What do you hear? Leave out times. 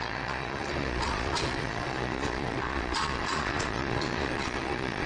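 Light metallic clicks and clinks of wheel nuts being fitted by hand onto a car's rear wheel studs, about a dozen at irregular intervals.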